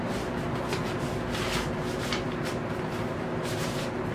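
Paper inner sleeve of a vinyl record rustling as it is handled, with a few short swishes of paper sliding against the disc.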